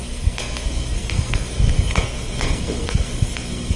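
Chalk writing on a chalkboard: a string of faint, sharp, irregular ticks as the chalk strikes and drags across the board.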